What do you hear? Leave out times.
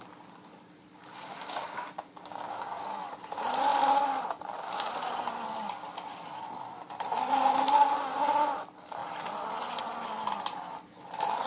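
Plastic toy truck pushed back and forth by hand on a hard floor.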